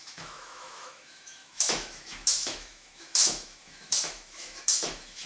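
Skipping rope slapping a laminate floor on each turn: a strike a little after the start, a pause of over a second, then a steady run of strikes about one every three-quarters of a second.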